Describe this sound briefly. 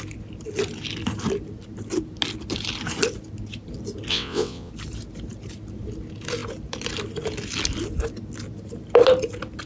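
Sticky pink glitter slime being pulled, stretched and squeezed by hand: irregular crackles, squelches and small pops.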